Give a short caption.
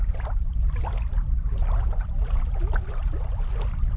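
Small lake waves lapping and splashing irregularly against a bare granite shore.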